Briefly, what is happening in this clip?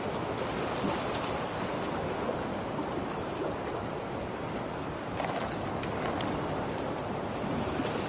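Sea surf washing against coastal rocks, a steady rush of water.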